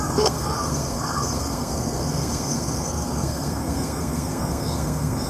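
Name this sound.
bird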